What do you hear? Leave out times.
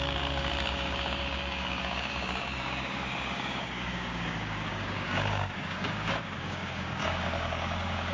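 Tractor diesel engine running steadily, its note shifting a few times.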